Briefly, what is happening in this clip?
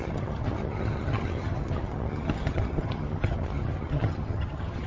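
Footsteps of a person walking along a dirt forest trail: irregular soft thumps over a steady background hiss.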